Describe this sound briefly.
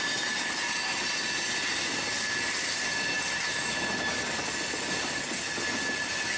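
Freight train's covered hopper cars rolling through a grade crossing, the wheels squealing with several high, shifting tones.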